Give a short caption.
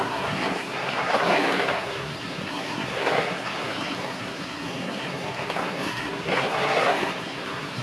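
People wading through a shallow, muddy river: irregular splashes from legs pushing through the water over the steady rush of the stream.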